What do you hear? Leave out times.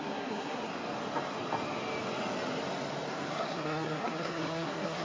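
Audi rally car's engine running steadily at low revs as the car rolls slowly past close by.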